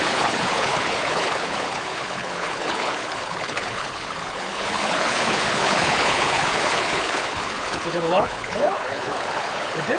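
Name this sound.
boat wake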